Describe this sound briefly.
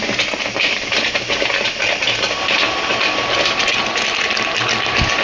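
Thick tomato sauce simmering in a pan, its bubbles bursting in a dense run of small, irregular pops and spatters.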